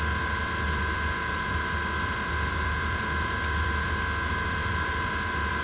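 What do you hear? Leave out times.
Steady electrical hum inside the cab of an SNCF BB 27300 electric locomotive.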